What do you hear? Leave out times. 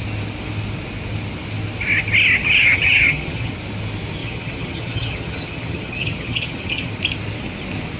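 Steady high-pitched drone of insects.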